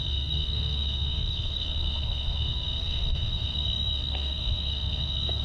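Crickets trilling steadily in one continuous high-pitched tone, over a low steady hum, with a couple of faint ticks near the end.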